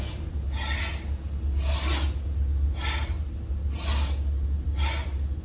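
A woman's quick, rhythmic breathing: short audible inhales and exhales, a stronger breath about every second with a fainter one between, each timed to a seated kundalini spinal twist from side to side.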